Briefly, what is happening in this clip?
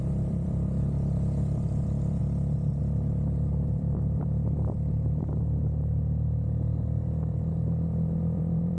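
Car engine running steadily.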